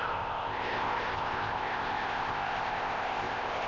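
Football stadium crowd cheering a goal, a steady roar that swells about a second in and holds.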